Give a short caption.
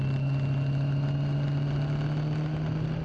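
Formula Ford's Ford Kent 1600 four-cylinder engine at racing speed, heard from the cockpit, with revs rising and falling with the throttle.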